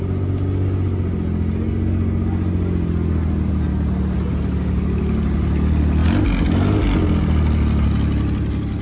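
Maserati sports car's engine running at low revs as the car rolls slowly past, getting louder as it comes alongside, with a short rise in revs about five and a half seconds in. It fades out near the end.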